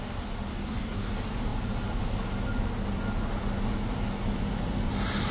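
Semi truck's diesel engine idling steadily, a low even hum under a hiss, with a louder hiss starting about five seconds in.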